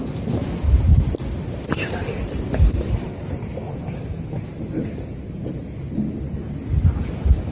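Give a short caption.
Singing insects, crickets or bush-crickets, in a steady, continuous high-pitched chorus, with irregular low rumbles underneath like wind or handling on the microphone.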